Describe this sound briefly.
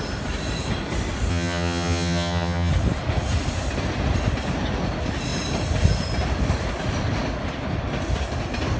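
TTC subway train running past on its tracks, wheels clicking over the rail joints with brief high wheel squeals, the rumble growing steadily louder.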